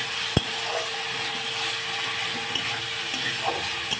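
Sliced onion and diced potato sizzling steadily in mustard oil in an iron kadhai, with one sharp knock about half a second in and a faint steady hum underneath.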